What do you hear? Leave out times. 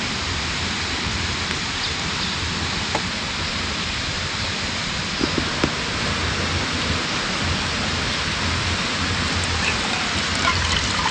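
Steady rush of a river.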